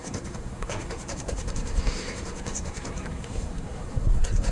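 A scratch-off lottery ticket being scratched in quick short strokes, the scratching getting louder near the end.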